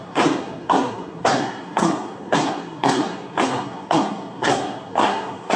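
Footsteps of heeled shoes on a hard floor, falling in step: a heavy thud about twice a second, evenly spaced, each ringing out in a short echo.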